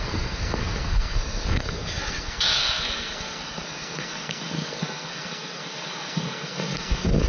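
An automated apple bin handling line of chain conveyors and a gantry robot, running with a low rumble that eases after about three seconds. There is a short hiss about two and a half seconds in, scattered metallic clicks, and a cluster of heavy knocks near the end.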